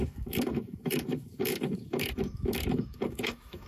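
Ratchet wrench with a socket tightening the nuts that hold the backup camera, its pawl clicking in short runs about twice a second as the handle is swung back and forth.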